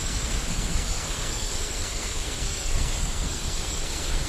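Steady rainforest ambience: an even hiss with a low rumble underneath and a constant thin high tone.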